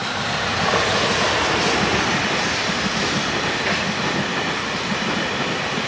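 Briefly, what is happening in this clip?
Electric trains running on the track: first a commuter train rolling through.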